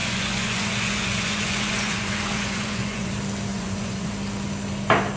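A glass of water poured into a hot karahi of frying mutton and tomato masala, hissing and sizzling, loudest in the first couple of seconds and then dying down, over a low steady hum. A single knock about five seconds in.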